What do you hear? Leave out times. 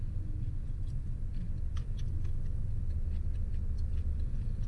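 Steady low rumble of a parked car's engine idling, with a few faint clicks and slurps of noodles being eaten with a fork.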